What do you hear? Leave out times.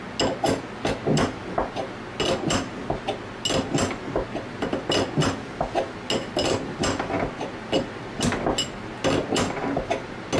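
Ratchet wrench worked back and forth on the bearing-puller fixture of a scroll pump.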